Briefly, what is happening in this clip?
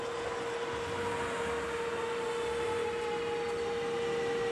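Fire engine siren winding down.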